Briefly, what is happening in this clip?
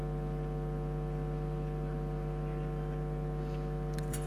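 Steady electrical mains hum, a low buzz of many even steady tones.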